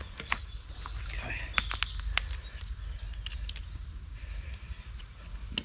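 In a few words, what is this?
hand saw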